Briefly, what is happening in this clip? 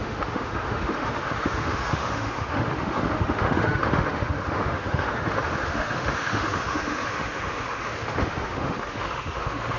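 Auto-rickshaw engine running steadily under way, heard from inside the open passenger compartment, with road and wind noise rushing past.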